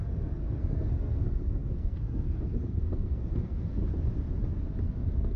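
Steady rush of wind on the microphone mixed with the sea rushing and breaking along the hull of a Hallberg-Rassy 54 sailing yacht beating hard upwind in 22 to 25 knots of wind.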